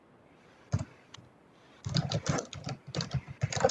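Computer keyboard typing, faint: a single keystroke about a second in, then a quick run of keystrokes over the last two seconds.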